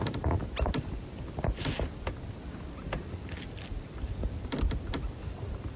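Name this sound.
clicks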